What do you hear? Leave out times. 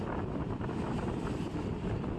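Farakka Express passenger train running along the line: a steady rumble of wheels on rail, with wind buffeting the microphone.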